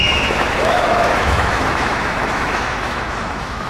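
Audience applauding in a large hall, slowly dying down. A brief high whistle sounds at the very start.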